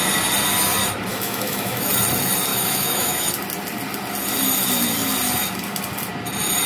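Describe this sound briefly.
Stick-welding arc on a broken axle shaft.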